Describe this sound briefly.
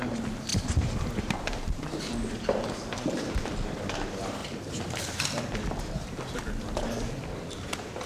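Indistinct murmur of several people talking in a room, no words clear, with scattered light clicks.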